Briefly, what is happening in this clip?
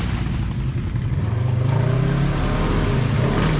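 Polaris side-by-side UTV engine running under load as it drives through a flooded mud track, with water splashing around the wheels.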